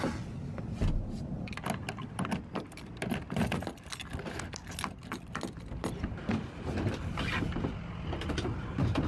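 Irregular clicks, knocks and rustling of someone climbing out of a car camper over its hinged plywood bed platform, over a steady low rumble.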